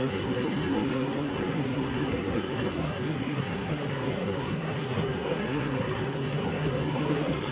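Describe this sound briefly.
SNCF Z 20500 (Z2N) double-deck electric multiple unit standing at the platform with its on-board auxiliary equipment running: a steady hum with several slowly drifting tones.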